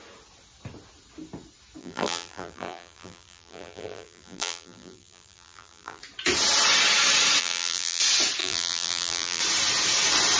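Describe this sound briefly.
Plasma cutter torch cutting metal: a few light knocks of handling.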